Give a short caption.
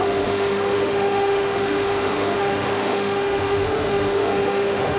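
Chencan CC-1325B stone CNC router's spindle running with a steady whine while its engraving bit cuts into a black stone slab under a water coolant spray.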